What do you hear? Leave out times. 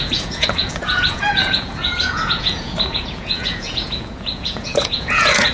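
A flock of house crows jostling over food: wings flapping in short flurries.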